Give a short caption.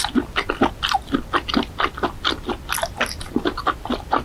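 Close-miked mouth chewing of boiled snail meat.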